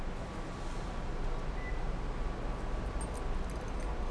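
Steady low rumble of vehicle noise, with no other event standing out.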